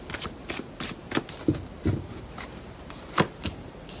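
A deck of tarot cards being shuffled by hand, a series of short, irregular card snaps, the loudest about three and a half seconds in.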